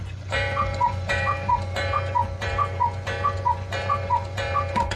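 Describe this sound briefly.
A small 30-hour cuckoo clock ticking steadily while its hands are advanced, so that it calls: two-note bellows cuckoo whistles together with strikes on its small gong.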